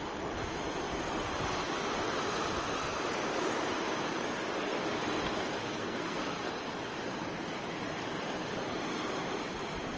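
Steady wind and sea surf noise, with wind rumbling on the microphone.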